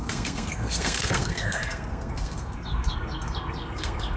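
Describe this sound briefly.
Footsteps and rustling.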